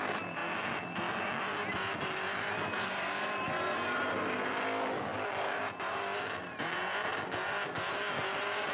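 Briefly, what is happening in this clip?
Supercharged V8 engine of a Holden Commodore held at high revs in a burnout, its note rising and falling as the throttle is worked, with the rear tyres spinning and squealing against the pad.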